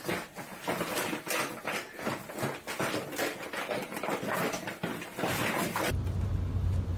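Plastic food bag crinkling and rustling in irregular bursts as a small pet moves about with its head stuck inside it. It stops abruptly about six seconds in, giving way to a steady low hum.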